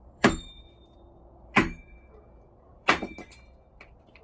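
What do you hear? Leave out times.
Carbon-steel butcher's cleaver chopping into a wooden board on a tree stump.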